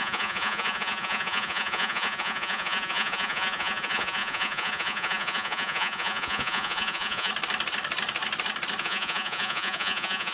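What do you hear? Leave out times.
Gas-fired Mamod SP7 twin-cylinder sleeve-valve model steam engine running steadily with a rapid, even beat of exhaust and moving parts.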